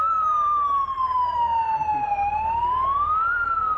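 Police siren sounding a slow wail: a single tone sliding down for about two seconds, climbing again, then starting to fall near the end.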